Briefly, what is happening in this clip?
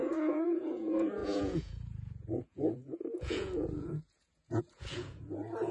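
Male lion roaring.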